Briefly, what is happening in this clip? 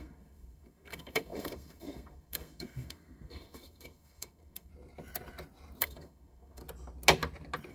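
Green plastic wiring connectors for a Jeep Cherokee XJ instrument cluster being handled and wedged into place: irregular clicks, knocks and rustling of plastic and tape.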